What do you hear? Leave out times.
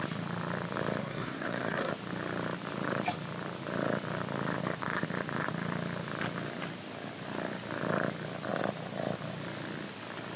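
A ginger domestic cat purring faintly and steadily.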